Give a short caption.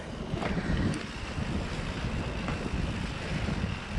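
Wind buffeting the microphone and tyres rolling over a dirt trail on a downhill ride, with uneven low surges.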